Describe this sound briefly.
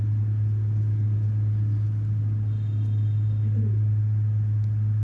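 A loud, steady low hum, unchanging throughout, with faint voices murmuring in the background early on.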